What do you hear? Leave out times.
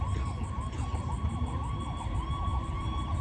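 Wind rumbling on the microphone.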